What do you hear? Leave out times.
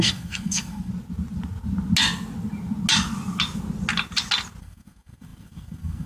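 Half-inch-drive click-type torque wrench set to 90 foot-pounds, clicking as it is pulled on lug nuts of an alloy wheel, with lighter metal clinks of the socket going onto the nuts.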